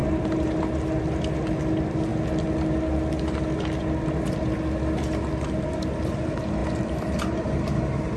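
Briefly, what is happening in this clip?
A large sailing yacht's machinery running as it manoeuvres out of its berth.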